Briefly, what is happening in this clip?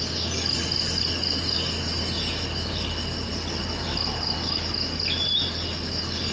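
Crickets chirping in short, even trills with bird calls over them, a steady outdoor chorus.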